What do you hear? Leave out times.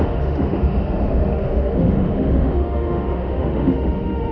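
Keisei 3100 series train heard from inside the car as it slows. The Toyo hybrid SiC-VVVF inverter whine falls slowly in pitch under braking, over a steady low rumble of the running gear and wheels clicking on rail joints.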